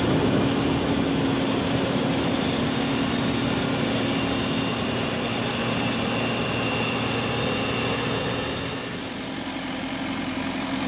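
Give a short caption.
Heavy diesel farm machinery running steadily under load: a John Deere 2266 Extra combine harvesting corn, and a blue MTZ (Belarus) tractor pulling a grain trailer.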